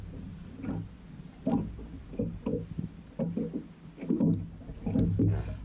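Small waves lapping and slapping against the hull of an anchored fishing boat, in irregular low knocks over a steady low rumble.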